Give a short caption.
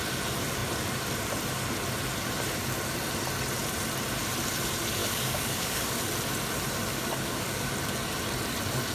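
Herring fillets frying in butter in a wok over high heat: a steady sizzle.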